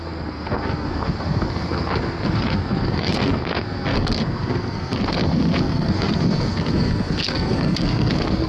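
Wind rushing and buffeting against the microphone of a camera on a moving motorcycle, with the motorcycle running underneath, punctuated by sharp crackles from gusts hitting the mic. It gets a little louder about five seconds in.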